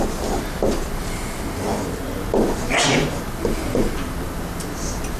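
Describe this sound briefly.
Pen tapping and rubbing on an interactive whiteboard as an expression is written.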